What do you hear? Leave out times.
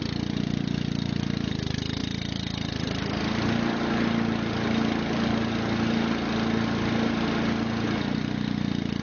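Honda GXV160 single-cylinder overhead-valve engine on a Honda HRD536 lawn mower running steadily, freshly rebuilt with a new crankshaft and running well.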